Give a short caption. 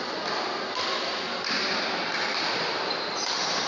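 Badminton rally.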